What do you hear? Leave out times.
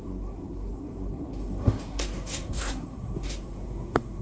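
A dog moving about, with scattered light clicks and taps in small clusters and one sharper tap, over a steady low hum.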